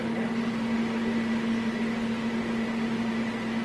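A steady low hum that holds one even pitch throughout, over faint room noise.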